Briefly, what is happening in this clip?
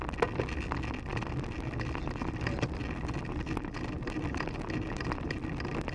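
Handcycle rolling along a paved road, heard from a camera mounted on its frame.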